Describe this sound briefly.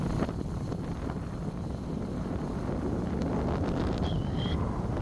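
Wind buffeting the microphone over the steady road noise of a vehicle travelling along a highway at speed, a heavy low rumble and hiss.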